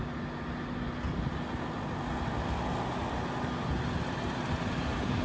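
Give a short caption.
JCB telescopic wheel loader's diesel engine running steadily with a constant drone.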